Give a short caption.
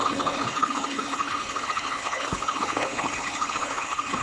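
An RC Leopard 2 tank switched on and running: a steady electric hum and hiss.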